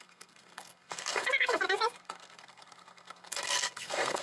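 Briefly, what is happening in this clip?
Small metal thumb screws being unscrewed from a softbox's aluminium speed ring and set down on a wooden table: a few sharp clicks and clinks.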